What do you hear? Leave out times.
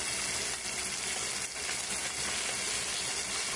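Chicken sizzling steadily as it fries in a stainless steel pan.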